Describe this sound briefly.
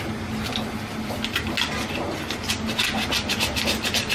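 Kool-Aid drink-mix packets being handled over the bowls.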